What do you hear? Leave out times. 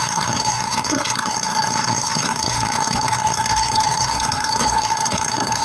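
HVAC vacuum pump running steadily, pulling a vacuum on a mini-split's refrigerant lines through the manifold gauge hoses. A few faint clicks come from the brass hose fittings being handled at the service ports.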